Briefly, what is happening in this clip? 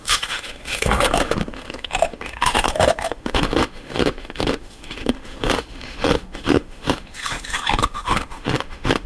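Clear ice cubes being bitten and chewed close to a clip-on microphone: a steady run of sharp crunches and cracks, with a few louder bursts of crunching.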